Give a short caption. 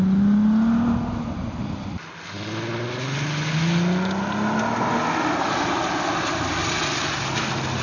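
Audi A3 hatchback's engine revving hard under acceleration. Its pitch climbs several times as it pulls through the gears, dropping briefly at each gear change.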